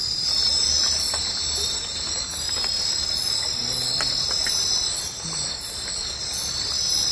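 Steady chorus of crickets and other forest insects, a continuous high-pitched trilling, with a few faint clicks. A loud hiss starts suddenly near the end.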